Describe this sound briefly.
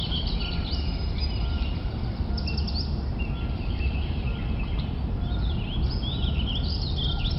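Outdoor ambience of small birds chirping over a steady low rumble.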